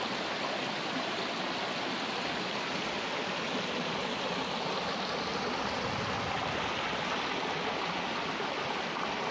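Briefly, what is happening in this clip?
Steady rush of water from a flowing creek.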